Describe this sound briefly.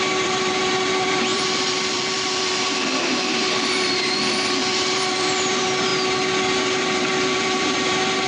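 Dust collector running steadily on a Kreg Foreman pocket-hole machine.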